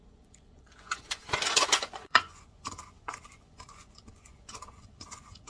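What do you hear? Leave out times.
Wooden pestle knocking and grinding pine nuts in a wooden mortar: a long run of irregular sharp clicks and knocks.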